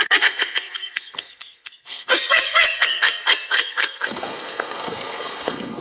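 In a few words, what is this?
laughter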